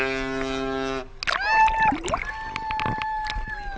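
A large ship's horn sounds one steady, low blast for about the first second. Then two long, high-pitched cries follow, a short one and a longer one, over sloshing water noise.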